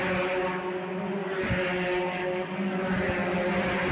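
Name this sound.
race car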